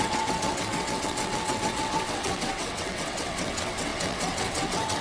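YOKO computerized embroidery machine stitching a design: rapid, even needle strokes over a steady whine that dips briefly in the middle. It is a test run after repair of its shifting bobbin case, and it runs smoothly.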